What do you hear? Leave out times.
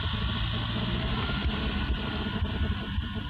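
Tractor engine running steadily under load as it pulls a rotary tiller through field soil. Occasional low thumps break through.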